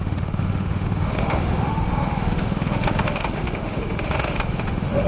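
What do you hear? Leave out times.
A vehicle engine running steadily while on the move, with a continuous low hum.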